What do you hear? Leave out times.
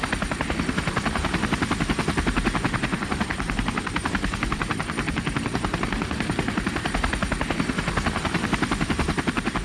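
Helicopter rotor chopping.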